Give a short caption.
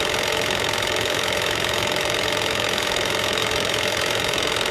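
1960s Sekonic 8mm cine film projector running steadily while projecting film, its motor and film-advance mechanism making an even mechanical whir and chatter. It is playing normally.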